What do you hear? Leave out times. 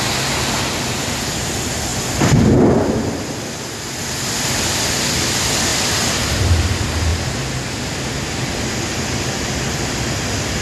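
Fountain jets and a waterfall splashing into a pool, a steady rush of falling water.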